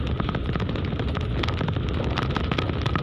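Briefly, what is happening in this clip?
A vehicle driving over a rough unpaved dirt road: a steady low rumble of engine and road noise with many small irregular knocks and rattles from the bumpy surface.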